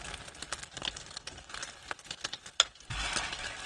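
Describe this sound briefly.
Egg-battered slices of pink sausage frying in oil in a nonstick pan, sizzling steadily.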